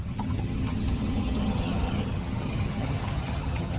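A motor vehicle driving past, its engine and tyre noise swelling to the loudest about halfway through and then easing off.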